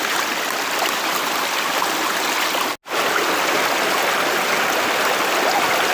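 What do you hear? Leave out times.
Steady rushing of a flowing stream, with a few faint snatches of voice.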